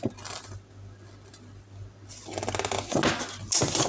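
Paper instruction leaflet being handled: a click at first, a near-quiet second or so, then a run of crackly paper rustling with a couple of sharp knocks near the end.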